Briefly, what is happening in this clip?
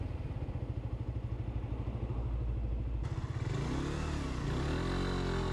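Suzuki GSX-R125's single-cylinder four-stroke engine, heard from on the bike, revving up and dropping in pitch at each gear change.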